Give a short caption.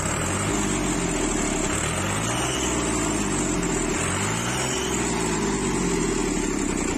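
New Holland 3630 TX Plus tractor's three-cylinder diesel engine idling.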